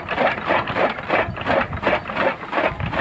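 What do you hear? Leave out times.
Bull-powered gear toka (chaff cutter) chopping green fodder.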